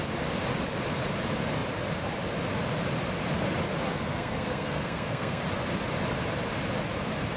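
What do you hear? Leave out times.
Steady roar of Niagara Falls and the churning river below it: an even, unbroken rush of water noise.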